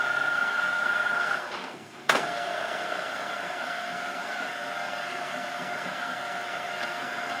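A 1982 Tuda Jumbo 1250/4000 engine lathe's power carriage drive whining steadily as the carriage travels along the bed. The whine dies away about one and a half seconds in. A sharp clack follows, then the drive runs again with a steady, lower-pitched whine.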